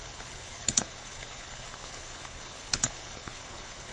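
Computer mouse button clicked twice, about a second in and again about three seconds in, each click heard as a quick double tick of press and release. A faint low hum sits underneath.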